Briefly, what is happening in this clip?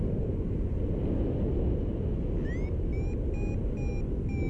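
Steady wind rumble on the microphone in flight.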